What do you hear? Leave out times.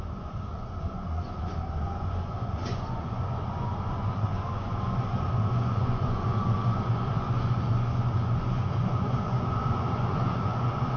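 Duewag GT8 articulated tram under way.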